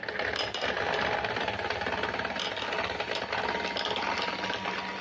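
Electric hand mixer switched on with a click just after the start, then running steadily as its beaters whip cream and sugar in a glass bowl.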